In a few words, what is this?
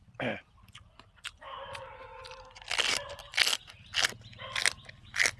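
chewing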